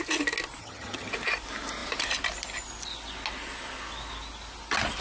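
Scattered light metallic clicks and clinks as a Mul-T-Lock lock cylinder is handled and taken out of a bench vise, with a quick run of clicks near the end.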